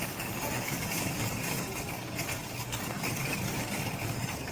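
Shopping cart rolling across a supermarket floor: a steady rumble from the wheels with scattered small clicks and knocks, picked up through the cart's frame.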